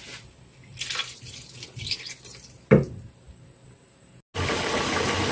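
Water poured into a hot frying pan of fried spice paste and bamboo shoots, splashing and hissing in uneven bursts, with a single sharp knock about three seconds in. After a brief break, a steady hiss of the pan cooking.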